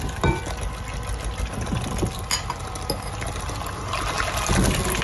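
Two raw eggs sliding and plopping out of a small glass bowl into softened cream cheese in a mixing bowl, with two light clinks. Near the end a KitchenAid electric hand mixer starts running in the batter.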